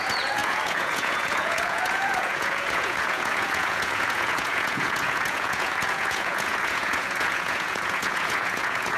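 Audience applauding steadily for a string orchestra taking its bows, with a few cheering voices and a short whistle near the start.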